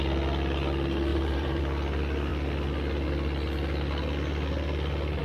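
ACE 6565 tractor's diesel engine running steadily under heavy load as it drags a double harrow through soft soil, with a constant, unchanging pitch.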